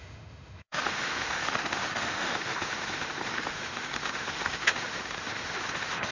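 Steady rain: a dense hiss full of small pattering ticks that starts abruptly about half a second in and cuts off shortly before the end, after a faint, quiet hiss.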